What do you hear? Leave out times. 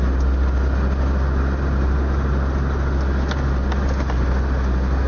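Land Rover Defender's engine running steadily on a rough mountain track, heard from inside the cabin as a deep, continuous drone.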